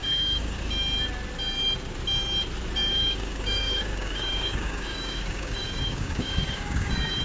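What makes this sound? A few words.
reversing alarm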